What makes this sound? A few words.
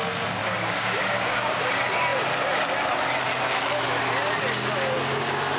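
race car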